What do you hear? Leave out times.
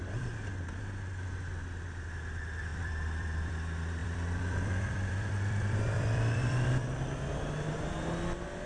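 Motorcycle engine running under rushing wind noise.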